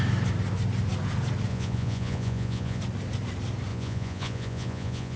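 Light scattered metal clicks and rubbing as a brass connector tube puller is threaded by hand into the injector connector tube in the side of a 5.9 Cummins 24-valve cylinder head, over a steady low hum.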